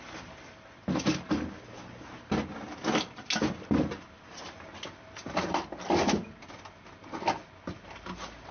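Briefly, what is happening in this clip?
Footsteps crunching and scraping over rubble and grit on a cellar floor: irregular knocks and crunches.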